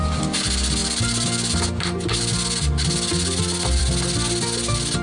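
Wooden body of a small Japanese kanna plane rubbed back and forth on 240-grit sandpaper laid on glass, flattening the plane's sole: a steady rasping hiss with two brief breaks where the stroke turns. It starts about half a second in and eases off near the end.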